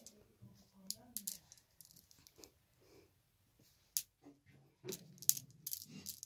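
Small glass marbles clicking against each other as they are scooped up and tossed in the hand in a jacks-style pick-up game: a run of sharp, irregular clicks, closest together near the end.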